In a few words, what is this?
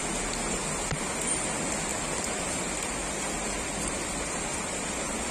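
rain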